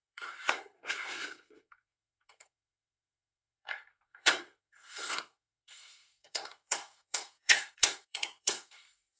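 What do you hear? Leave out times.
Small metal magnetic balls clicking and snapping together as they are handled and pressed into place.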